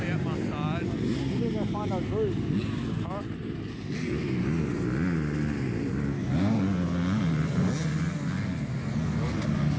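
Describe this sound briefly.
Many dirt bikes running together on a start line.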